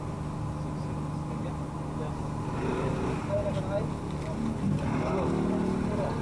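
Steady low hum of a ferry's machinery in its enclosed vehicle deck, with faint chatter of people nearby partway through.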